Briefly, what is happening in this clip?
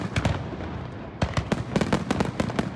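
Fireworks display.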